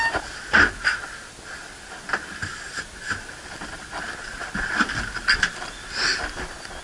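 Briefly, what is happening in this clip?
Handling noise from a body-worn action camera as its wearer moves about: irregular clicks, knocks and rustles.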